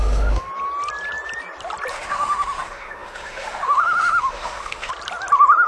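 Common loons calling faintly: a quavering tremolo call comes three times, with short rising wail notes between, and there are scattered faint clicks. A steady hum cuts off under half a second in.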